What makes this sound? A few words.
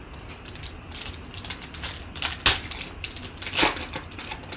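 card pack wrapper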